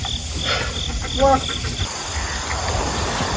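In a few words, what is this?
insect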